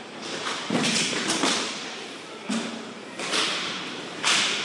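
Inline hockey play on a rink floor: several hissing scrapes from skate wheels and sticks, with a sharp crack of stick or puck about one and a half seconds in.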